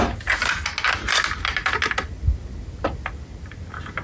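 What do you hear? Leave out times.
Diecast metal model cars and their packaging being handled: scattered clicks and light metallic clinks.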